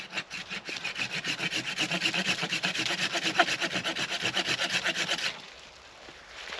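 Handsaw cutting through a standing green sapling near its base: quick, even back-and-forth rasping strokes that stop about five and a half seconds in.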